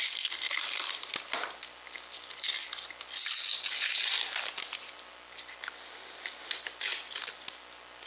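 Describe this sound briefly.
Protective paper masking being peeled off a laser-cut acrylic gear: repeated ripping as strips tear away, with paper crinkling.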